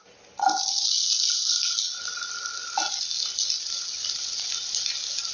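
Diced brinjal (eggplant), just drained from its soaking water, going into a nonstick pan of hot oil with fried onions, setting off a soft sizzle that starts under a second in and slowly dies down. A couple of light knocks come as the pieces land.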